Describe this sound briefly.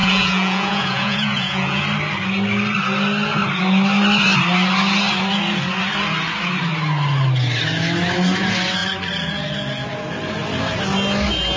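Old cars spinning donuts, engines held at high revs and tyres squealing against the tarmac.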